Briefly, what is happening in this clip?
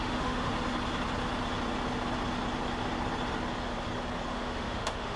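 Semi truck's diesel engine idling steadily, a constant hum under a broad rumble.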